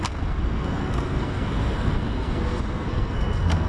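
Steady low outdoor rumble, with a few faint clicks.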